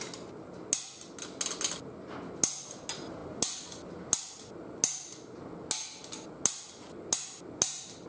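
Torque wrench tightening the diff cover bolts on a Ford 8.8 rear axle to about 20–25 ft-lb: a long series of sharp metallic clicks, often in close pairs, about two a second at the busiest, as each bolt is pulled up to torque.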